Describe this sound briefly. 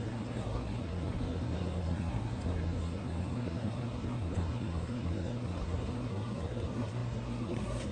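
Steady low background hum with an even level throughout, with a few faint short clicks scattered over it.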